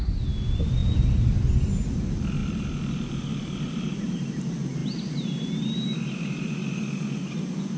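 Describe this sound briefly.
Lakeside ambience.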